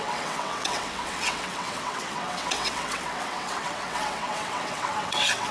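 Metal cutlery clinking against a plate a few times while eating, with a short cluster of clinks about five seconds in, over steady eatery background noise.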